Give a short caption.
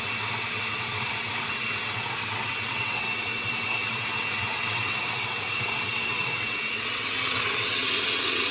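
Oster countertop blender motor running, puréeing sautéed spinach and basil with milk and fresh cheese into a thick green sauce.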